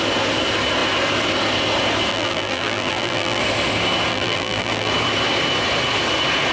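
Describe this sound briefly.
Turbofan engines of an Airbus A321 running at taxi power: a steady jet hiss with a high whine.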